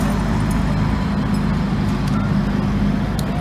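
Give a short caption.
Steady low engine hum, a motor running at an even speed.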